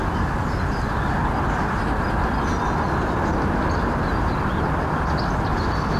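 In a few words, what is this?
wind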